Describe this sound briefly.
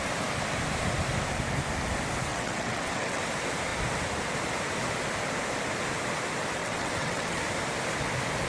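Fast mountain stream tumbling over boulders in white-water rapids: a steady, even rush of water.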